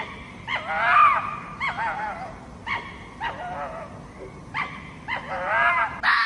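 Red fox vocalising: a string of short, high yips and whining calls that waver in pitch, one of them longer, about half a second in, then harsher, raspier calls near the end.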